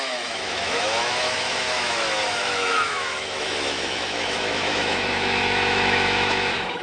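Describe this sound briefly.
Carving chainsaw revving and cutting into wood.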